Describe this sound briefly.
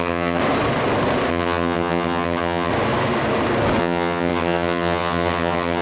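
Rescue helicopter hovering close overhead, its rotor and engines running loud and steady, with a few held engine tones under the rotor noise.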